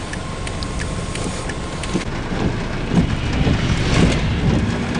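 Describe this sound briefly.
Heavy rain in a hailstorm. A run of loud, sharp knocks of hailstones striking a hard surface gives way to a dense clatter, which cuts off abruptly to a quieter, steady rain hiss.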